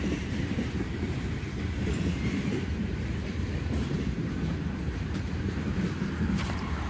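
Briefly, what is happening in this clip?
Norfolk Southern freight train's cars rolling past: a steady, loud rumble of steel wheels on rail, with scattered clanks.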